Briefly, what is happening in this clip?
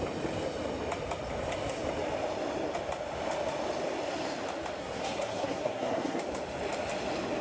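A D20E diesel locomotive passes close by.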